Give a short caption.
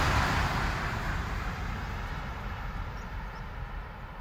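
Z 51515M, a Régiolis electric multiple unit, finishing its pass at speed and running away down the line. The rumble and rush of its wheels on the rails fade steadily as it recedes.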